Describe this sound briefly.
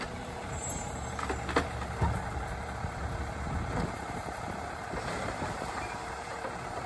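Autocar ACX Labrie Automizer automated side-loader garbage truck pulling up and stopping.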